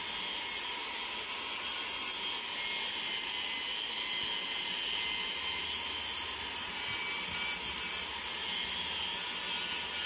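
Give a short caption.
High-speed rotary carving tool running steadily as it grinds walrus ivory, a continuous high-pitched whine with grinding noise.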